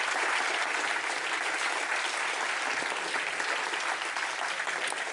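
Audience applauding steadily, the many close-spaced claps of a roomful of hands.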